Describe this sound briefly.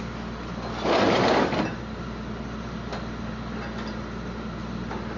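Steady low mechanical hum, with scattered metal clanks and rattles from the New Holland manure spreader's steel apron chain and slats being handled.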